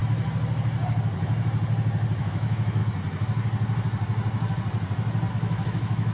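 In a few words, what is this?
motorcycle engine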